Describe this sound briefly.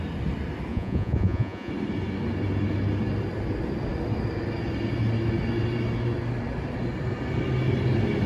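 Avanti West Coast electric train running along the platform, with a steady rumble of wheels on the rails and low motor tones that step up in pitch as it gathers speed.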